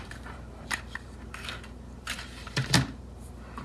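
Light handling sounds of a hot glue gun and stiff paper on a tabletop: scattered soft clicks and taps, with one louder knock about three seconds in.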